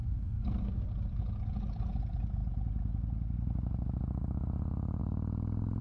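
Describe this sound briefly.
Harley-Davidson touring motorcycle's V-twin engine running under way, with wind and road noise.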